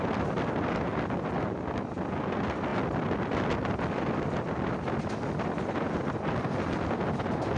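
Wind buffeting the microphone at the open door of a passenger train running at speed, over the steady rumble of the coach's wheels on the track.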